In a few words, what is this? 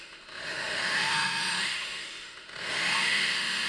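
chainsaw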